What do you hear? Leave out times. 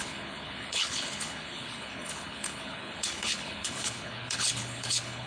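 Metal spoon clinking and scraping against a plate of rice: short, sharp clicks in small clusters, over a low steady hum.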